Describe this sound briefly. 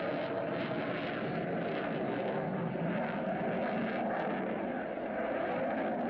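Eurofighter EF-2000 Typhoon's two Eurojet EJ200 turbofans, a loud, steady jet noise as the fighter manoeuvres overhead.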